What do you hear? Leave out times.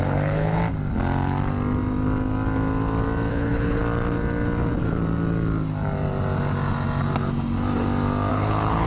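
Yamaha FZ-07's parallel-twin engine under hard riding.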